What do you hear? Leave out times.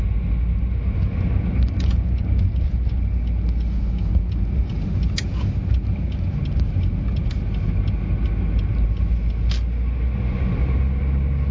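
Steady low rumble of a car driving along a road, heard from inside the cabin: engine and tyre noise, with a faint steady whine.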